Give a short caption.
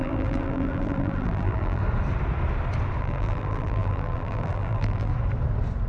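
Wind rushing over the microphone of a moving rider.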